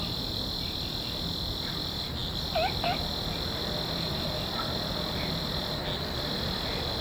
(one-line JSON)
{"title": "福州山公園, Da'an District - Frog and insects sound", "date": "2015-07-05 20:04:00", "description": "In the park, Sound of insects, Frog sound\nZoom H2n MS+XY", "latitude": "25.02", "longitude": "121.55", "altitude": "22", "timezone": "Asia/Taipei"}